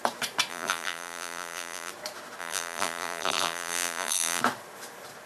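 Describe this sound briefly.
A fork clicking and scraping against a mixing bowl as mashed potato is worked into flour for dough.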